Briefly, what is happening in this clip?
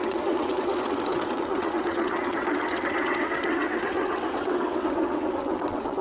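Toy Christmas train running on its track.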